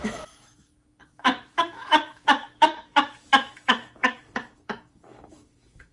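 A woman laughing hard: a fast run of about eleven loud 'ha' bursts, roughly three a second, that starts about a second in and trails off near the end.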